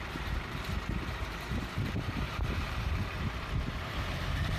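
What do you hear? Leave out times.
Scania Citywide articulated bus pulling away from the stop and driving off, its engine accelerating.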